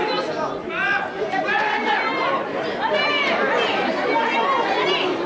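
Several voices of people at a rugby match, players and spectators, talking and calling out over one another, no single voice clear.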